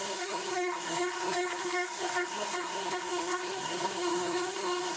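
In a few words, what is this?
CNC router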